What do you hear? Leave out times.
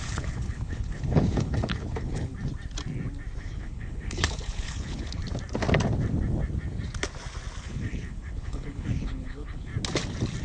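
Ducks calling with repeated quacks.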